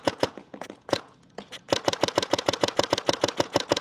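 GOG eNMEy fully mechanical paintball marker firing rapid semi-automatic shots on compressed air, about seven pops a second. The firing breaks off for about a second and a half soon after the start, with only a shot or two, then resumes at the same rapid pace.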